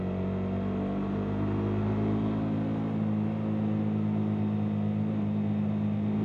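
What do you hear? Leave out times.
Suzuki GSX-S150 single-cylinder engine running steadily while riding at road speed.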